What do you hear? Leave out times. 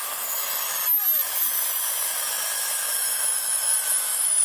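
Small model gas turbine of a 1/5-scale Bell 412 radio-controlled helicopter, with its main and tail rotors turning: a high-pitched whine over a steady hiss. The whine slowly falls in pitch.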